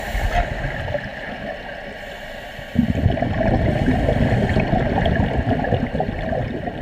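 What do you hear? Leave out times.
Scuba regulator heard underwater: air rushing and gurgling out as bubbles in long bursts, as the purge button is pressed to clear the regulator.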